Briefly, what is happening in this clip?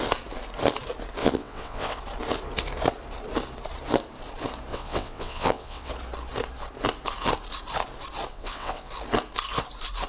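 Soft shaved ice being bitten and chewed.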